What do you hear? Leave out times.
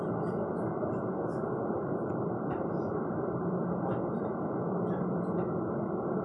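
Metro train running at speed through a tunnel, heard from inside the front car: a steady rumble of wheels on rail.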